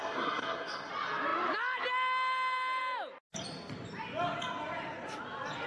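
Basketball game sound in a gym: a ball bouncing and voices calling out in a large, echoing hall. About two seconds in comes a held pitched tone of a little over a second, and then the sound cuts out for a moment.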